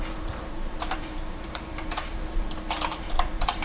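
Typing on a computer keyboard: a few scattered key clicks, then a quicker run of keystrokes in the last second.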